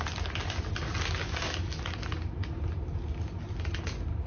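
Plastic snack pouches crinkling as they are handled and shuffled, a continuous irregular crackle.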